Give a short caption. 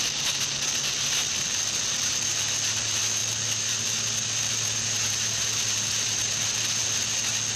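Motorcycle engine running at a steady cruise under heavy wind rush on the microphone, with a constant high whine.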